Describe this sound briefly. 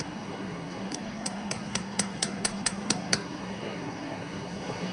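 Light hammer taps on steel.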